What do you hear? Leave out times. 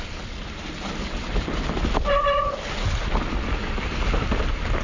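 Mountain bike ridden down a wet trail: wind buffeting the microphone over the steady rumble and rattle of the ride.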